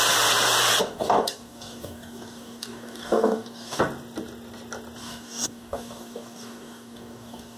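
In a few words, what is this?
shower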